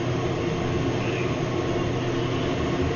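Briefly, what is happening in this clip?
A steady low mechanical hum with an even hiss, unchanging throughout.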